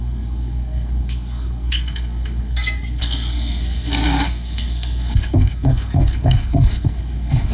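Hand work on a bicycle's steel front fork and headset parts: light clicks and handling noises, then a quick run of scraping strokes, about three a second, in the second half, as paint is cleared from the fork's bearing seat.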